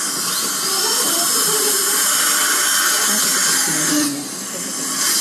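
Dental handpiece whining, spinning up about half a second in and dropping away about four seconds in, over a steady hiss.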